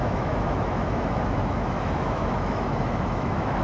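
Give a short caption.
Heavy diesel machinery of an asphalt paving job running steadily: an asphalt paver and asphalt trucks.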